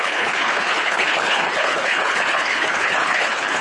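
Audience applauding steadily: dense, even clapping from a seated crowd.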